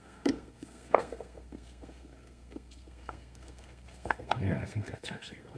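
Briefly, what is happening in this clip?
A metal hand tool clicking and scraping against a chainsaw's plastic handle housing as it pries at tight rubber vibration-mount plugs.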